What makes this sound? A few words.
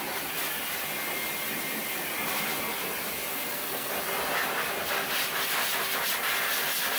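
blow dryer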